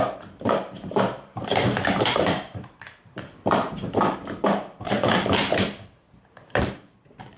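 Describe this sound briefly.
Plastic sport-stacking cups (Pro Series 2) being rapidly stacked up and down on a stacking mat: fast runs of light clattering taps and knocks, in several bursts separated by short pauses.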